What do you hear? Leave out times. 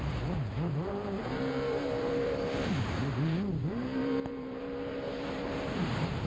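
Racing watercraft engine running hard at high, steady revs, dropping off and climbing again several times as it goes round the turns, over the rush of water and wind.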